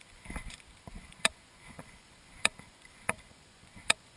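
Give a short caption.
Water splashing and sloshing at the lake's edge as a small fish is landed and handled by hand.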